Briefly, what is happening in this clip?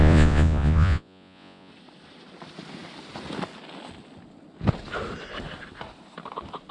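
Skis scraping and hissing over packed snow, with wind buffeting the helmet camera's microphone in a heavy rumble.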